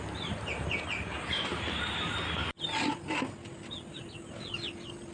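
Small bird chirping in short runs of quick high notes, about half a second in and again in the second half, over a rustling noise that stops midway; two sharp knocks come just after the rustling stops.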